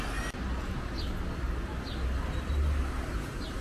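City street ambience: a steady low rumble of road traffic that swells a little near the end, with a few faint short high chirps.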